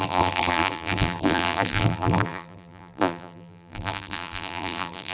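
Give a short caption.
Foil-wrapped trading card packs and the box's foil lining crinkling and rustling as the packs are lifted out of a cardboard box and set down.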